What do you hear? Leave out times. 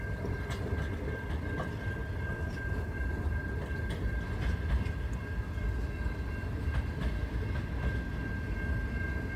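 Pacific National freight train's container wagons rolling past: a steady low rumble of steel wheels on rail with faint clicks over the rail joints, and a steady high whine held throughout.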